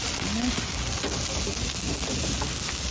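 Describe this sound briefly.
Chicken sizzling on a charcoal barbecue grill: a steady sizzle broken by frequent sharp, irregular pops and crackles.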